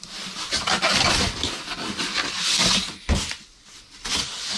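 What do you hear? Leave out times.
Cardboard box and plastic packaging being handled: irregular rustling and a few short knocks as the power adapter in its plastic bag is taken out of the laptop box.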